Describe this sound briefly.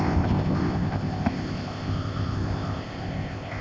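Diesel engine of a Renault Kerax 420 dCi truck tractor running as the truck moves slowly about at low speed, its engine note shifting in steps.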